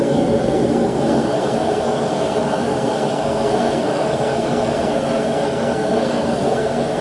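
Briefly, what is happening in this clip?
Open flame burning steadily under an empty wok.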